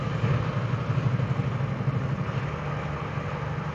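Semi truck's diesel engine running at a steady cruise, heard faintly from inside the cab as a low, even drone with a light hiss of road noise above it.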